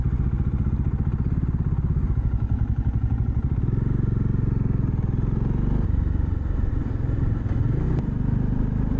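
Bajaj Dominar 400 motorcycle's single-cylinder engine running steadily under way, heard on board as the bike is ridden, with a low, even pulsing exhaust note.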